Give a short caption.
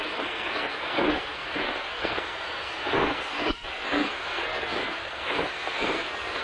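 Union Pacific freight train's boxcars and refrigerator cars rolling past close by.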